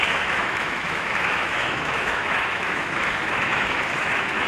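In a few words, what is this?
applause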